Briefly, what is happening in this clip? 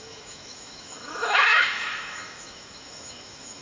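Red macaw (arara-vermelha) giving a series of loud, harsh squawks, about eight in all.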